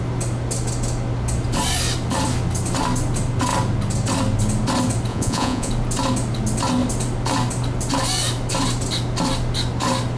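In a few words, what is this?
robot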